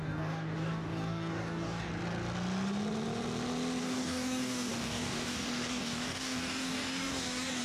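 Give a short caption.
Pro Stock pulling tractor's turbocharged diesel engine heard up close: running at low speed with a fast, rhythmic clatter while the revs slowly build.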